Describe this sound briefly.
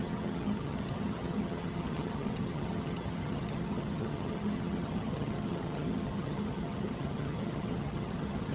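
Steady machine hum with hiss, holding one even tone throughout, with a few faint clicks.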